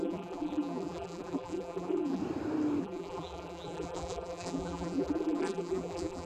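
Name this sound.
pigeon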